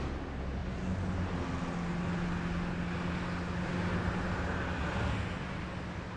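Steady road traffic noise from passing cars, with a low engine hum under the rush of tyres.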